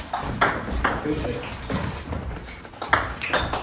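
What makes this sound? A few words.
table tennis ball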